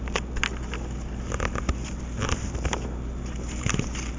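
A cat chewing and tugging at cut flower stems and fern fronds, making a scatter of small, irregular crackles and clicks.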